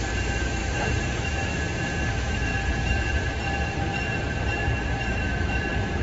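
EMD GP9 diesel-electric locomotive running at low throttle, its two-stroke 567 diesel giving a steady low rumble, with a few steady high-pitched tones above it.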